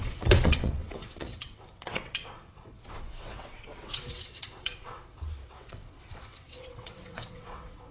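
Hard plastic pet door knocking and clicking as a dog shoves its head and body into it. Two heavy thumps in the first second, then scattered light clicks and taps.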